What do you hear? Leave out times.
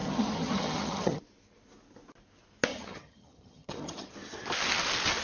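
Unpacking a plywood shipping crate.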